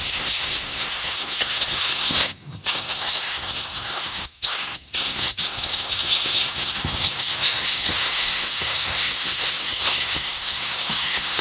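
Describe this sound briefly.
Compressed-air blow gun hissing as it blasts dirt and sawdust out of a chainsaw's clutch and sprocket area, in long blasts broken by several short pauses.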